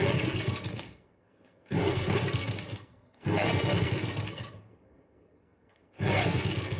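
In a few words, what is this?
sewing machine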